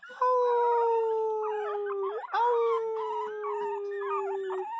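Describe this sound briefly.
Pinscher puppy crying in a series of long, drawn-out howls, about six in a row, each one slowly falling in pitch.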